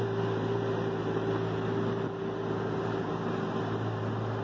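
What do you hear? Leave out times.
Miniature park train's engine running at a steady, unchanging pitch under way, heard from aboard the locomotive, with a constant low drone and rumble.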